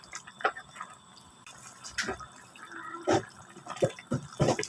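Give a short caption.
Pork stewing in coconut milk in a pan, simmering with a steady crackle of bubbling and popping and occasional louder clicks and knocks.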